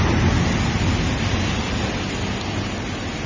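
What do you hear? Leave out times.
Steady rain hissing on wet pavement.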